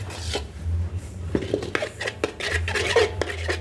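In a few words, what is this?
wok and ladle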